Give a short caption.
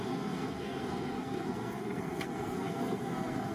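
Small batter fritters (punugulu) deep-frying in a large kadai of hot oil: a steady sizzle and bubbling over a steady low rumble.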